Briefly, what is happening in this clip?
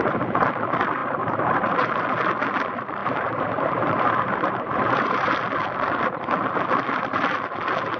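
Sikorsky CH-54A Skycrane heavy-lift helicopter flying, its rotors and twin turbine engines making a loud, dense, steady noise that rises and dips a little in level.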